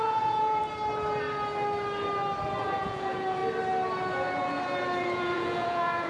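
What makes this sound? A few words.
siren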